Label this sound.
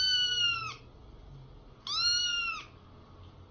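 animal call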